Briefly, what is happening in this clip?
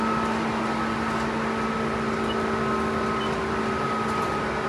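Running noise inside a Tobu 10030 series electric train car cruising at speed: a steady rumble of wheels on rail under a constant hum.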